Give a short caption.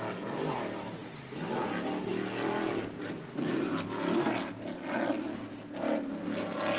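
Racing speedboat engines running steadily at speed.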